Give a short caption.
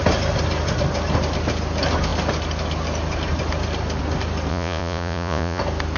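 Small narrow-gauge steam locomotive running past close by.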